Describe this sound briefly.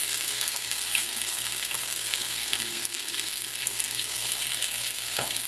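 Strips of bacon frying in a small nonstick skillet on an electric coil burner: a steady crackling hiss of sizzling fat.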